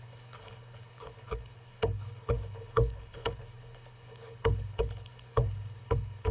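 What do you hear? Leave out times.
Western gull pecking birdseed off a deck railing close to the camera.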